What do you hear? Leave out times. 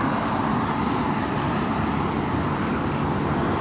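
Road traffic on a highway.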